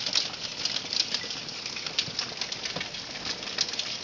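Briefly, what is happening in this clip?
Hailstorm: a dense, steady clatter of hailstones pelting down with rain, full of sharp individual cracks and ticks from stones striking.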